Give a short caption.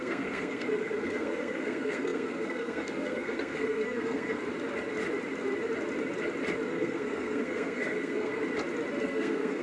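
Rostock delta 3D printer running mid-print: a steady whirring hum with faint ticks scattered through it.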